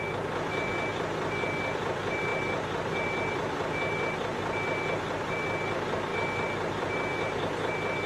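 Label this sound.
reversing alarm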